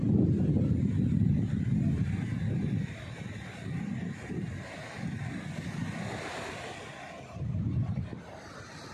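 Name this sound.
wind and surf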